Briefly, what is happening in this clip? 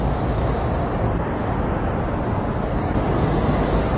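Aerosol spray-paint can hissing in repeated strokes, the hiss cutting off briefly many times between strokes, over a steady low rumble.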